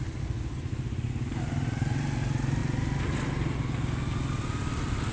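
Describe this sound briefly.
Motorcycle engine running while riding on a road, a steady low hum.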